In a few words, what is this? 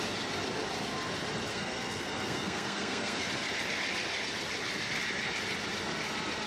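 train horn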